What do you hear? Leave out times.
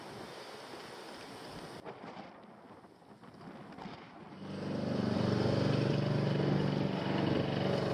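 Wind noise rushing over a head-mounted camera's microphone while cycling.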